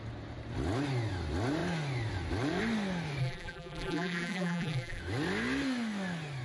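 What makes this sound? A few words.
motorcycle engine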